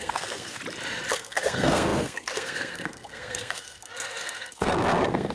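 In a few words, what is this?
water splash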